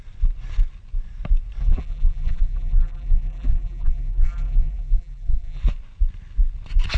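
Fat bike riding over rippled dune sand, heard through a bike-mounted GoPro: a dense run of muffled low thumps and knocks as the bike jolts over the sand, with a short burst of hiss near the end.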